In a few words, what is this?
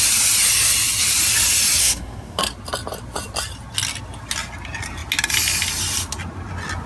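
spray paint can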